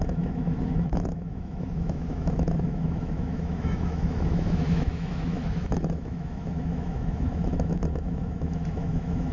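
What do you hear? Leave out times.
Steady road rumble and wind noise from a road bike riding at speed, picked up by a bike-mounted camera, with a low hum throughout.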